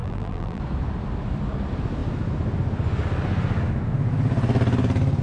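Street traffic: a motor vehicle's engine grows louder from about two and a half seconds in and runs steadily and low near the end, as it passes close by.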